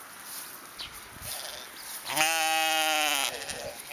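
A sheep bleating once: a single long, loud call lasting a little over a second, starting just past halfway.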